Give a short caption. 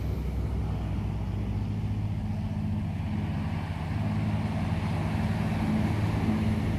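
A fishing boat's Mercedes diesel engine running at full throttle, a steady, deep roar that holds without a break, with the rush of water and wind beneath it.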